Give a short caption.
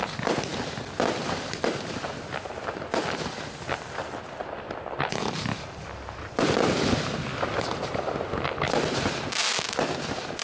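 A 255-shot compound fireworks cake firing shot after shot: a dense string of sharp launch reports and bursts.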